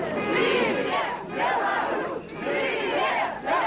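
Large crowd of demonstrators shouting together in unison, the chant swelling in loud waves a little over a second apart.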